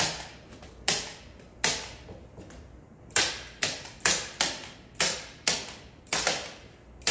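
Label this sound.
staple gun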